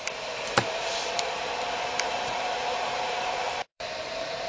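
JGAurora A-3 Prusa i3 3D printer's cooling fans running with a steady whir and a faint steady tone, with a few light clicks. The sound drops out for an instant near the end.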